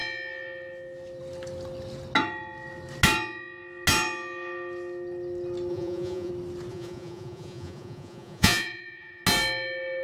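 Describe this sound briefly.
About eight sharp metal strikes on a propeller held under load by a hydraulic puller, each leaving the metal ringing: a shock blow to break the prop free of its shaft taper.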